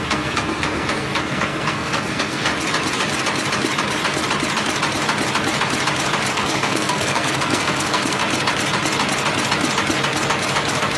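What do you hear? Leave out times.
Paper bag making machine running steadily: a dense, fast mechanical clatter over a constant hum and hiss.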